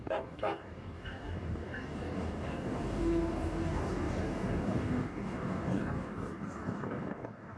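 CSX diesel freight locomotives passing close by, their engines rumbling loudest about two and a half to four and a half seconds in. Freight cars follow, rolling past on the rails near the end.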